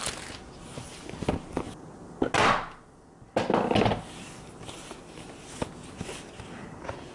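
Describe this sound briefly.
A camera's cardboard box and packaging being opened and handled.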